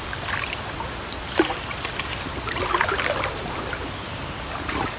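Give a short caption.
A canoe being paddled through flooded timber: soft paddle splashes and drips, with scattered knocks against the hull over a low steady rumble.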